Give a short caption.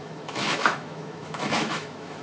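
A knife slicing through a raw head of green cabbage onto a wooden cutting board.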